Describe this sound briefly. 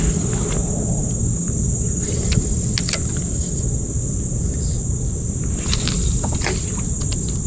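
Insects droning steadily at a constant high pitch over a low rumble, with a few sharp clicks scattered through from handling the spinning rod and reel.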